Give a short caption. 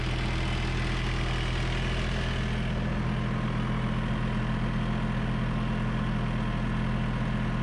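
Thermo King trailer refrigeration unit running with a steady engine drone.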